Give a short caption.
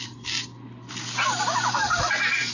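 High-pitched squeaky chattering, its pitch bending up and down quickly, in three bursts.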